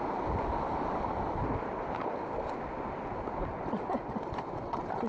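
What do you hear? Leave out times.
Fast-flowing water of the Umba river rushing steadily over stones.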